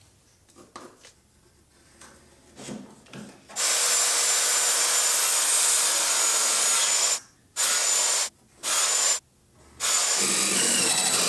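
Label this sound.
circular saw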